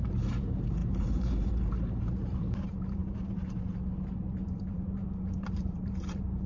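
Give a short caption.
Steady low hum of a car running, heard inside the cabin, with close eating sounds over it: chewing, and fingers scraping smashed fried chicken and rice in a paper takeaway box, in scattered small clicks.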